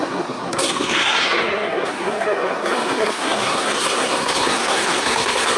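A single bolt-action rifle shot about a second in, its report trailing off into a rush of noise, over a steady noise.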